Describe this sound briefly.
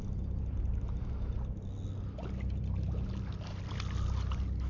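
Steady low rumble of wind on the microphone, with splashing and scraping as two hooked sea robins are dragged out of the shallows onto wet sand.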